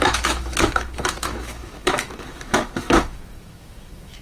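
Plastic model-kit parts and vinyl tyres being handled in a parts tray: a quick series of sharp clicks and knocks that die away about three and a half seconds in.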